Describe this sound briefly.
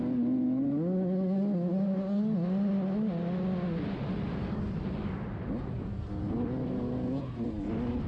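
A 125cc dirt bike engine heard from the rider's helmet camera, revving up and down again and again as the throttle opens and closes around the track.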